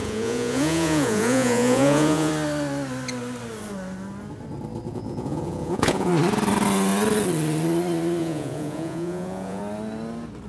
Sound effects > Vehicles
Rally Car Takeoff
2026 Noosa HillClimb Race, Various engines, V8, Rotary, Boxers. DPA lav mic, h5 Zoom,
takeoff, field-recording